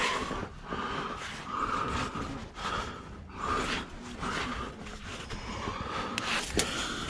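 A climber breathing hard from the effort of climbing, with rough, noisy breaths about one a second. A couple of sharp clicks come near the end.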